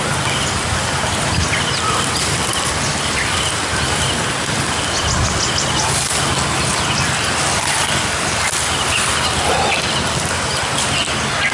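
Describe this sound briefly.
Mostly near silence, with faint rustling and a few sharp clicks as baby monkeys move about in tall grass.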